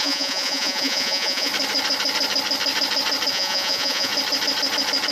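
Homemade belt-driven piston air compressor running steadily, its electric motor driving the pump as it fills the tank. It makes an even chugging pulse of about six or seven beats a second.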